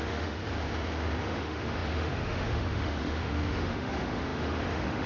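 Steady engine drone and road noise of a moving city bus, heard from inside the bus.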